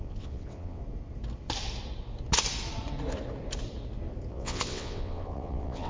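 Sharp slaps and cracks of hands striking a wooden-stocked drill rifle during silent exhibition rifle drill: about five separate strikes, the loudest a little over two seconds in, each echoing in the large hall.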